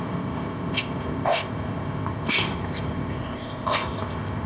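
Tennis ball struck by rackets and bouncing on a hard court during a rally: a series of about five sharp pops, the loudest about two and a half seconds in.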